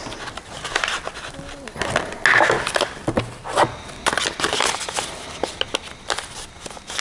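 Hands handling cardboard packaging and small parts: scattered rustles, clicks and light knocks, the loudest about two and a half seconds in.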